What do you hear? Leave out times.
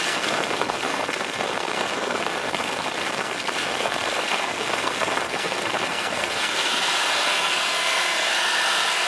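Caterpillar C7 diesel engine idling steadily, heard close up in the open engine bay.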